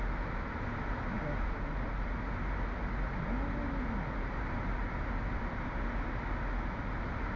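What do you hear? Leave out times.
Steady road and tyre noise with a low engine rumble from a car driving along a road.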